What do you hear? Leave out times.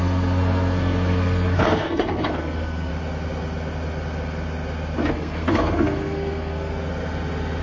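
John Deere 331G compact track loader's 91 HP Yanmar diesel running steadily while the hydraulic loader arms and bucket are worked.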